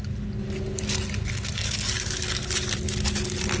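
Scattered soft rustles and small clicks of hands working bulbs into soil, over a steady low hum with a faint rumble.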